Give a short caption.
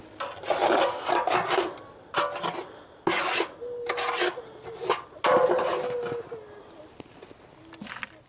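Small metal ash tool scraping and scooping clumped ash mixed with oil-dry absorbent across the floor of a steel Breeo fire pit.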